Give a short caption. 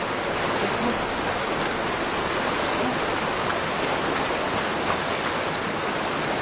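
Rushing creek water pouring over rocks and small cascades, a steady loud roar.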